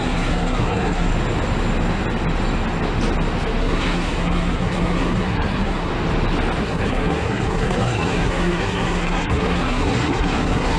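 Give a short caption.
Electric multiple-unit trains at a station platform: a steady rumble and hum with a faint electric whine that glides in pitch.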